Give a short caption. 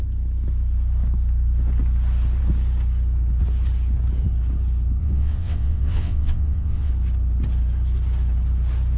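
Lada Niva Travel's 1.7-litre four-cylinder engine idling steadily while it warms up in the cold. Over it come scattered clicks and knocks of a snow brush being handled, and two sharper thumps.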